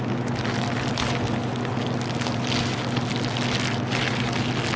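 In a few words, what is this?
bubble wrap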